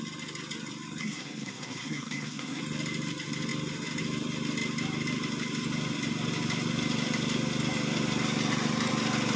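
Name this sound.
paddy reaper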